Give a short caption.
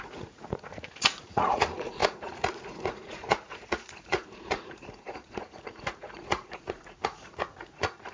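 Close-miked eating sounds.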